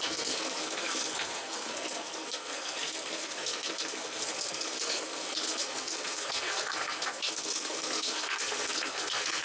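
Hand-held shower head spraying water in a shower cabin: a steady hiss with scattered small splashes of drops. The water is left running to warm up, still cold at first.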